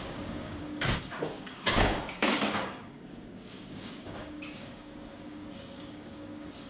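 Philips MRI scanner running a scan sequence: a steady, evenly repeating pulsed tone. From about a second in to about three seconds in it is interrupted by a few loud noisy knocks and rushes, then the pulsing goes on.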